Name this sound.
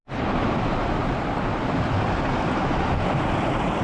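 water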